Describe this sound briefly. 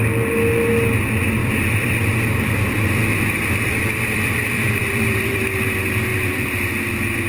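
BMW 530d's straight-six diesel engine pulling along a winding road over steady tyre and wind noise, its pitch rising as the car accelerates and falling as it eases off, several times over.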